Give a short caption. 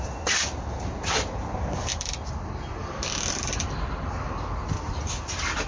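Scattered small clicks and scrapes of plastic being handled as black drip tubing is worked into a plastic cap.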